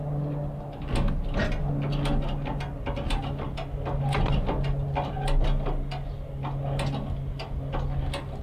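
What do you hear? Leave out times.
Hand come-along (ratchet cable puller) being cranked under load while winching a car, its ratchet clicking with each stroke of the lever.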